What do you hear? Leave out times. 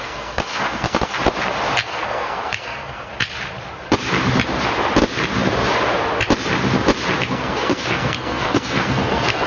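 Professional fireworks display: a rapid, irregular run of bangs from aerial shells and other devices firing and bursting, over a steady hiss.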